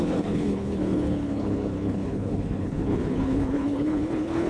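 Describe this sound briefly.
Ford Mustang race car's V8 engine heard from inside the cockpit at racing speed.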